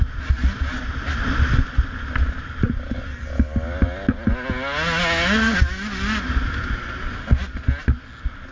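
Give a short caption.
Dirt bike engine revving hard and falling off again as the rider accelerates and shifts, with heavy wind buffeting on the camera's microphone.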